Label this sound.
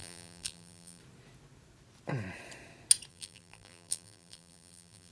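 hex key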